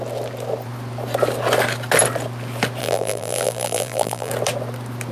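Light handling noises at a workbench: scattered soft clicks and rustles, with a few sharper clicks, the loudest near the end, over a steady low hum.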